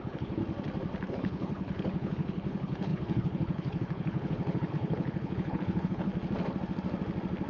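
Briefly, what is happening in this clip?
Motorcycle engine running steadily while the bike is ridden along a rough dirt track.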